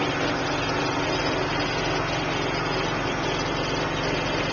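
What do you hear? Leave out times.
BMW Z3 Roadster's 2.5-litre straight-six engine idling steadily, with an extra background noise that the owner cannot identify and hears loudest near the alternator.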